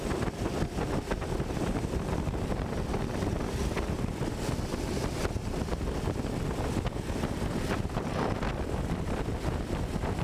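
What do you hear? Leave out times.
Racing kart engine running hard, its pitch rising and falling as the kart accelerates and slows through the corners, under heavy wind buffeting on the onboard microphone.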